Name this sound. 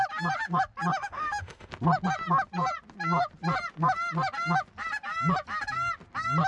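goose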